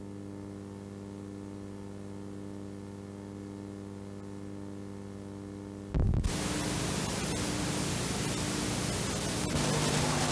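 VHS tape playback noise: a steady electrical hum for about seven seconds, then a loud click and a switch to a loud hiss of static, which steps up again near the end.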